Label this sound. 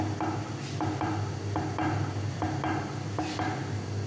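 hammer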